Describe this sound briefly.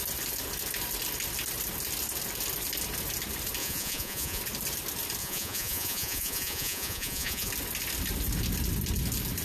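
Steady heavy rain, a dense wash of many small drop hits, during a summer thunderstorm.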